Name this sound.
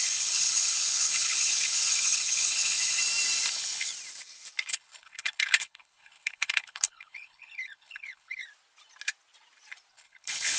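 power tool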